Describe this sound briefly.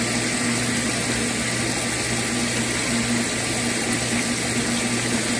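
Steady rush of water splashing and churning in a tilapia tank, with a constant low hum under it.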